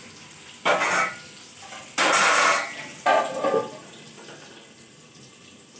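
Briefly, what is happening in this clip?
Whole potatoes frying in oil in a wok, a faint sizzle that slowly fades, with a spatula knocking against the pan now and then.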